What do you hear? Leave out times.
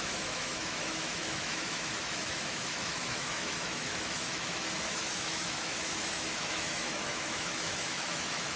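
Steady, loud machine-shop din from a hall of running CNC lathes.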